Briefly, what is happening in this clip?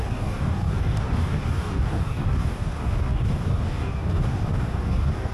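Wind buffeting the microphone of a camera riding along on a moving bicycle.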